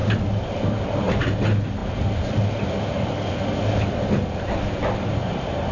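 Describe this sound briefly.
Toyohashi Railroad T1000 low-floor LRV tram running, heard from inside the car: a steady low rumble and motor hum with scattered sharp clicks and knocks.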